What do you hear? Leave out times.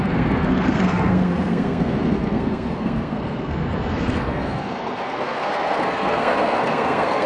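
Passenger trains running past on the line.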